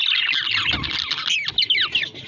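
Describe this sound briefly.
A flock of budgerigars chattering and warbling: dense, continuous chirps and squawks.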